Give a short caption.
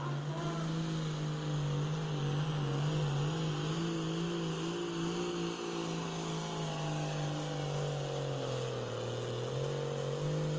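Hot Farm class pulling tractor's diesel engine running flat out under load as it drags the weight sled, its pitch holding steady.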